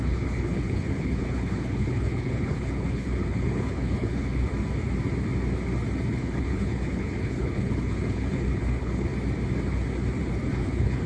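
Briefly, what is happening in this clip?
Hotpoint SUTCD97B6PM condenser tumble dryer running on its shirts cycle: a steady rumble and hum from the motor, fan and turning drum as the load tumbles.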